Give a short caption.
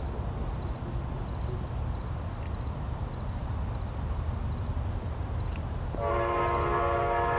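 Horn of an Amtrak train led by P42 diesel locomotives, blown in a series of blasts as the train approaches: two faint ones early.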